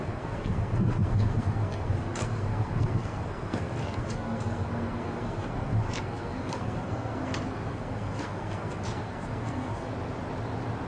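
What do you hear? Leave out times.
Outdoor street ambience: a steady low rumble with footsteps and scattered light clicks as a parked motorcycle is handled, its engine not running.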